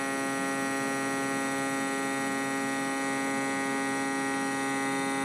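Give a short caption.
Home-built CNC milling machine cutting a chamfer along a steel workpiece, its spindle at 8000 rpm: a steady, pitched milling hum.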